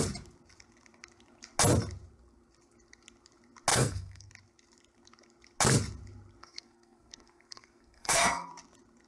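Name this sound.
air pistol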